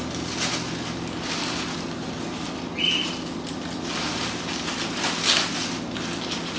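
White cockatoo tearing and crinkling paper towel and a paper flyer with its beak, in irregular rustling bursts, the loudest about five and a half seconds in. A short high peep sounds about three seconds in, over a steady low hum.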